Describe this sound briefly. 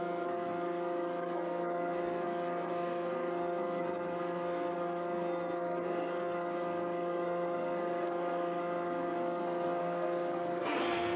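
Hydraulic Boldrini 300-ton dishing press running with a steady hum.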